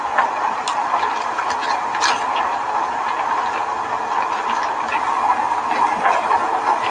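Large plastic sheet billowing in the air from fans, making a steady rustling hiss dotted with sharp crackles.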